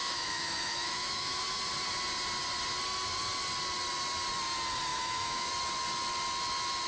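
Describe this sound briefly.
GEPRC CineLog35 cinewhoop's brushless motors and ducted propellers whining at one steady high pitch under held throttle, over a loud rushing hiss.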